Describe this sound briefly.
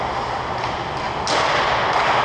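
Ice hockey game in a reverberant indoor rink.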